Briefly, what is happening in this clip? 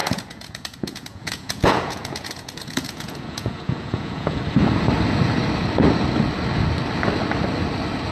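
Ground fountain firework burning on pavement.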